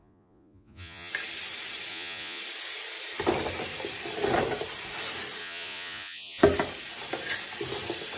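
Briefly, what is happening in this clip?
Kitchen tap running into a plastic basin of runner beans in a sink, with irregular splashing and rustling as a hand swishes the beans through the water.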